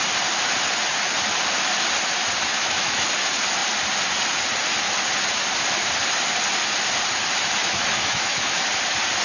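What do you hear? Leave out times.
Heavy rain falling steadily on leaves and ground, an even, dense hiss.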